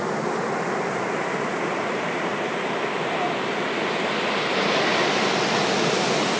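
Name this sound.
ocean waves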